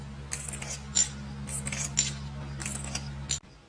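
Scissors snipping through scrap fabric in a series of short, sharp cuts over a low steady hum; it all stops abruptly near the end.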